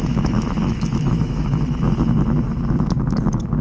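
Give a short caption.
Steady rumble and ticking rattle of a bicycle riding over rough, patched asphalt, heard through a camera mounted on the bike.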